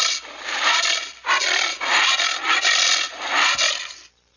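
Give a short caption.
Anteater calling.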